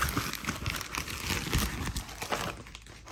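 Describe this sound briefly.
Plastic bags and paper packaging crinkling and rustling as hands sort through a TV's boxed accessories and lift out the remote in its plastic bag.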